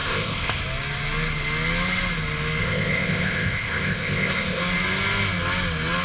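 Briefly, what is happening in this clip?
Ski-Doo Summit 600R E-TEC snowmobile's two-stroke twin-cylinder engine running under load through deep snow, its pitch rising and falling again and again as the throttle is worked, over a constant hiss.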